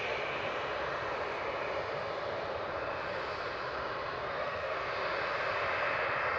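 Boeing 737-800's two CFM56 turbofan engines running at low ground power: a steady jet whine over a rush of air, swelling slightly about five and a half seconds in.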